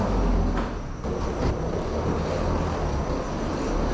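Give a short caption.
Steady low rumble and hiss of airport machinery heard inside a jet bridge at an airliner's door, with a couple of faint knocks.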